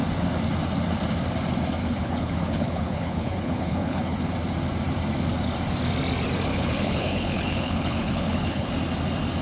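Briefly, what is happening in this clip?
Maxxi Bimo 102L rice combine harvester running steadily, its engine and threshing machinery making a heavy, unbroken drone.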